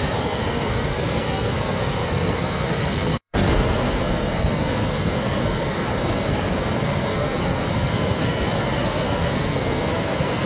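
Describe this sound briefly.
Victoria Falls' water rushing down the gorge.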